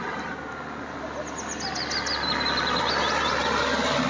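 A road race approaching: a steady rush of vehicle and road noise that grows gradually louder. A string of short high chirps about a second in.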